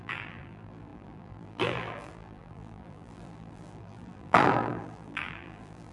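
Pool balls clacking: sharp clicks of cue on cue ball and ball striking ball, one loud clack about one and a half seconds in and the loudest about four and a half seconds in, followed by two lighter clicks.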